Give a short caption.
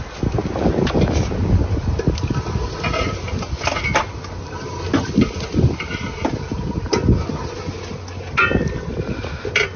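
Clinks and knocks of metal cooking pots and a steel lid.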